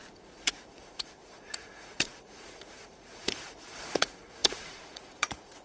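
A knife hacking a chaga conk off a birch trunk: short, sharp knocks at irregular intervals, about ten in all, with a quick double knock a little past the middle.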